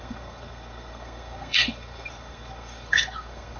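Two short, sharp clicks about a second and a half apart, over near silence.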